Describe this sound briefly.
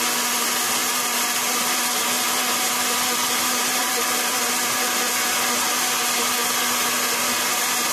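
Electric countertop blender running steadily, a loud even rush with a constant motor hum, as it blends milk and sugar into a froth.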